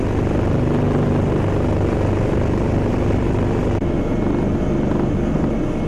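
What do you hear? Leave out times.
Steady helicopter cabin noise: engine and rotor drone from inside the aircraft, with a constant high whine over it.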